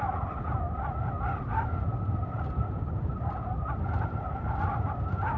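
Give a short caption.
Blizzard wind howling steadily: a low rumble of gusts under a wavering whistle in two pitches.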